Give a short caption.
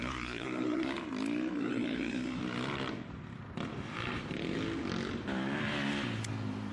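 Sidecar motocross outfits racing on a dirt track, their engines revving up and falling back over and over as the riders work the throttle and change gear.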